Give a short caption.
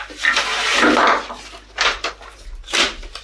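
A sheet of paper rustling as it is picked up and handled.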